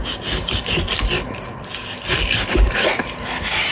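A chef's knife slicing lean pork on a wooden cutting board: a series of short back-and-forth sawing strokes, the blade scraping on the board, with a louder knock of the blade on the board about three-quarters of the way through.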